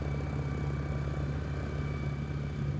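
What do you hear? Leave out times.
Engine of a tracked rice-sack carrier running steadily as the loaded machine drives over the stubble.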